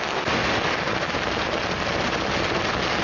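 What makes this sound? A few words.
firecrackers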